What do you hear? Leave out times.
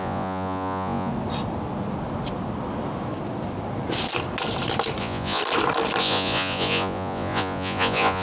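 Hula hoops clattering and knocking on a concrete driveway as they are kicked up from the ground and fall back. The noise comes in a few separate clusters of sharp knocks and rattles.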